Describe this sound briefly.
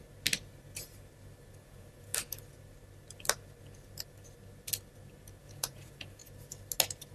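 Irregular light clicks and taps of laser-cut plywood model-kit sheets being handled and searched for parts.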